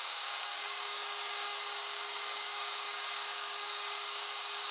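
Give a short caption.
DeWalt DW618 router switched on.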